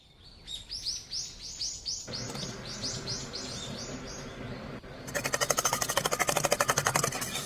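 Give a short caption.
A bird chirping in a quick series of rising notes.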